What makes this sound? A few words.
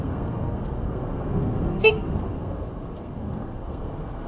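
scooter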